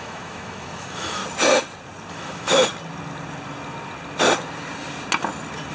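A person letting out three short, loud bursts of breath, about a second or two apart.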